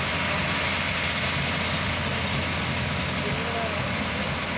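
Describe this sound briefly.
Kubota KAR90 combine harvester running steadily while harvesting rice, a continuous engine and machinery drone.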